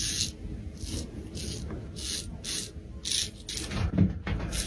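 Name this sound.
straight razor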